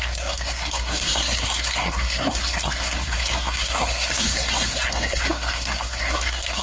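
A boxer dog lapping milk from a metal bowl with its face down in it: a quick, irregular run of wet smacks and splashes.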